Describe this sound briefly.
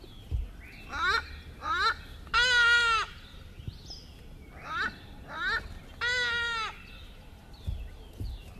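An animal calling over and over.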